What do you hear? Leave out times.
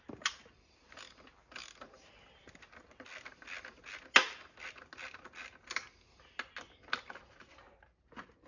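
Ratchet wrench with a 13 mm socket clicking in quick runs as the two bottom bolts holding an oil cooler to its housing are backed out.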